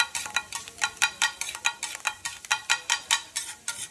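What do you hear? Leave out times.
Food sizzling on a large flat metal griddle, with one sharp clank.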